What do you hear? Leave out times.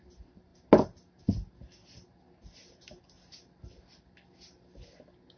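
Hands working pie crust dough in a mixing bowl: soft squishing and scraping rustles, with a few dull knocks.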